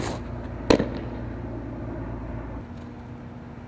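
A pitched softball, a curveball from a windmill delivery, smacks into the catcher's mitt with one sharp pop about a second in, after a short brushing noise of the pitching motion at the start.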